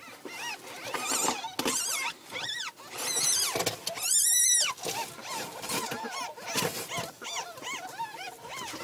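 Ferrets squeaking in a nest box: many short, high, arching squeaks, the loudest and longest a little after halfway, with bedding and cardboard rustling under a handling hand.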